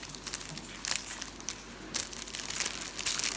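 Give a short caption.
A shih tzu chewing a piece of bread.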